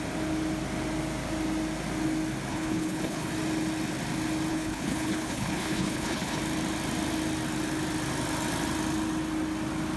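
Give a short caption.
Hurricane X3 stand-on leaf blower running steadily with a constant engine note, its fan blast driving wet leaves across the ground.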